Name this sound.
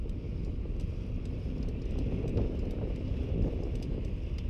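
wind noise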